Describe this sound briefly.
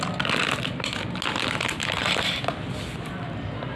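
Foil-lined snack bag of Cheetos Puffs crinkling and crackling as it is tipped and shaken to pour the puffs onto a paper plate.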